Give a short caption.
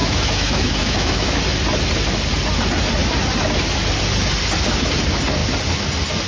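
Automatic hydraulic hinge assembly machines running.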